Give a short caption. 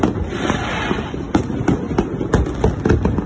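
Aerial fireworks display.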